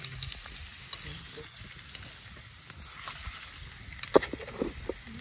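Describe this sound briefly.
Pieces of red tilapia sizzling as they fry in hot oil in a pan, lightly fried to firm the fish so it does not fall apart in the soup. A steady sizzle with a few sharp pops.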